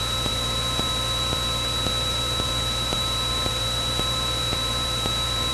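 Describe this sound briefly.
Cessna 172N's four-cylinder Lycoming engine and propeller droning steadily in the cabin, heard as an even hum and hiss with a high whine on top.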